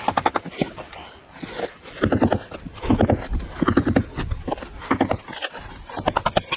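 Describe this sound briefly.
Wooden mallet striking a steel chisel to chip concrete out of a door threshold: irregular sharp knocks, with loose concrete chips scraping between the blows.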